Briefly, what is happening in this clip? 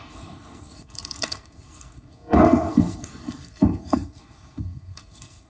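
Workbench handling sounds as a carburetor and small tools are worked over and set on a wooden bench: faint rubbing and a click.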